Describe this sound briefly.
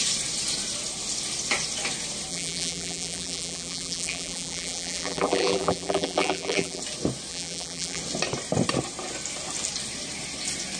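Oil sizzling in a pot with a few small pieces frying in it.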